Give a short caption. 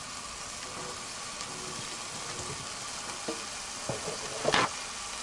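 Turkey mince frying in a saucepan, a steady sizzle, with a few sharp knocks of kitchen things.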